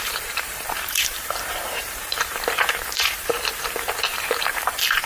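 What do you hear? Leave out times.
Close-miked chewing and biting of chicken curry and rice eaten by hand.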